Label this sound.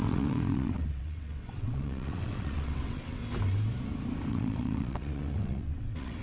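car engine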